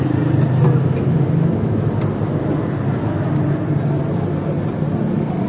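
A steady low rumble, with a few faint clicks and scrapes of a steel scraper working ice cream on a chilled metal pan.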